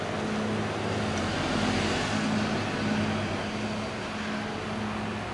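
Ship's diesel engine running with a steady low hum, swelling somewhat one and a half to two and a half seconds in as the vessel manoeuvres under power.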